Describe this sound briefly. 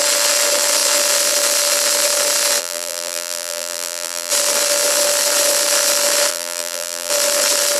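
MIG welding arc burning steadily: a continuous crackling hiss as the wire feeds into the weld, over a steady hum.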